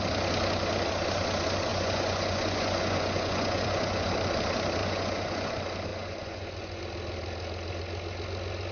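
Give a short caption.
Underfloor diesel engine of a Caravelle (AMX4500) railcar running while the car stands still, with a steady low hum.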